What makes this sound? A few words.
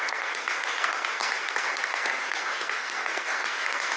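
applause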